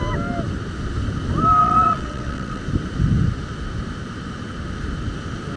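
Whitewater rapids rushing, with wind buffeting the microphone. Over it come several short high-pitched whoops and shouts from the rafters, and one longer held cry about one and a half seconds in.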